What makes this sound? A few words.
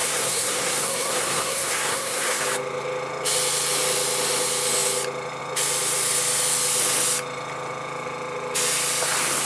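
airbrush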